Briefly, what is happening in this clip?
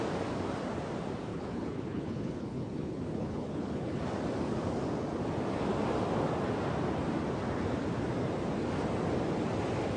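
Ocean surf: waves washing in.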